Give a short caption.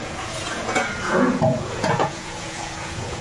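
Kitchen clatter.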